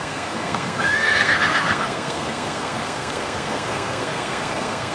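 A carriage horse whinnying: a short, faint, wavering call about a second in, with a second whinny starting right at the end.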